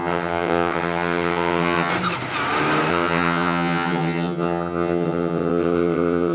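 Rally car engine at full throttle, climbing in pitch and dropping at upshifts about one and a half and four seconds in. It then holds high revs, dips briefly, and falls off near the end.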